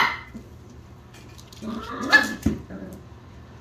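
Young puppy barking: a short bark at the very start and a clearer, higher bark about two seconds in.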